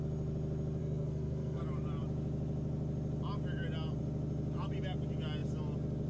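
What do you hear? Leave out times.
Peterbilt 379 semi truck's diesel engine running steadily at cruise, heard from inside the cab, with its pitch shifting slightly a couple of times.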